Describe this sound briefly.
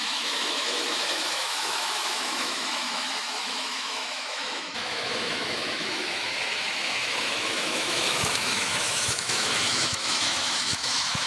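Hornby OO-gauge Class 37 model locomotive running around the layout with its Mark II coaches.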